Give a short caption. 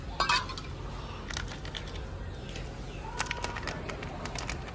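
Hands handling and sprinkling dry ingredients over rice in an aluminium pot.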